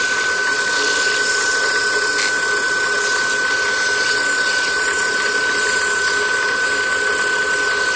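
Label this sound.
drill press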